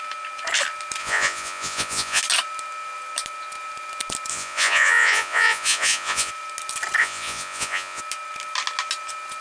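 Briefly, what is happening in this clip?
Handling noises at a workbench: masking tape rustling as it comes off a steel knife blank. Wooden handle scales and the blade click and clack as they are fitted together on pins and set down on the bench, in scattered sharp taps and short rustles. A steady high-pitched tone runs underneath.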